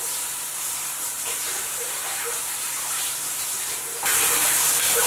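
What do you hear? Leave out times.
Soft scraping of a silicone spatula stirring thick cake batter in a mixing bowl.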